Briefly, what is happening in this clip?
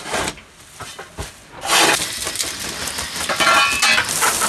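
Concrete pavers knocking and scraping as they are set on dirt.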